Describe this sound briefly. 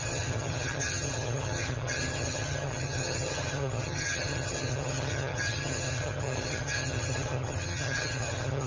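Electric piston ring gap grinder.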